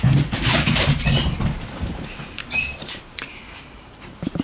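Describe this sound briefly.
Irregular rustling, shuffling and small clicks from a person moving about close to the microphone.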